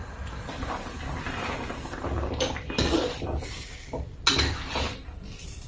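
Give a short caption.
A spatula knocking and scraping against a wok as napa cabbage leaves are turned in boiling water.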